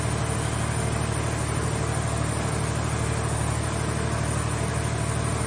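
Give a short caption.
Mobile car baler's engine and hydraulic system running steadily with a low hum and a regular pulsing tone, as its grapple crane handles scrap car bodies.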